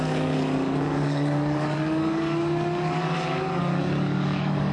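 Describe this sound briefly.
Dodge Viper GT3 race car's V10 engine running on track with a deep, continuous note.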